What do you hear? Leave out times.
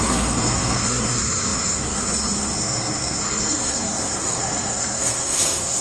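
Steady high-pitched chorus of night insects.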